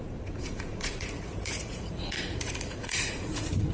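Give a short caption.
Irregular small sharp clicks and light scraping from a screwdriver tightening the brass screw terminals of a plastic switch-socket, and from the copper wire and plastic board being handled, over a low steady hum.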